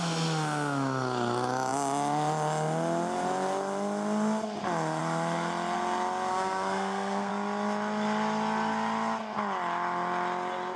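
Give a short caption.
Small-engined rally car (1400 cc class) driving a stage.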